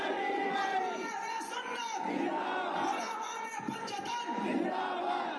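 Large crowd of men shouting together, many voices at once and overlapping, with raised arms.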